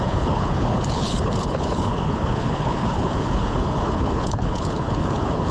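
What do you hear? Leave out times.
Steady wind rumble buffeting an action camera's microphone.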